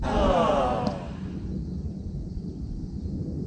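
A golfer's voice: one long, breathy exclamation falling in pitch for about a second and a half, right after a putt is struck, heard over a steady low outdoor background.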